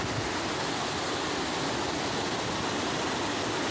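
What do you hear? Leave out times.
Fast, muddy water rushing and churning down a concrete irrigation canal and through a sluice gate, a steady, even rush of water noise.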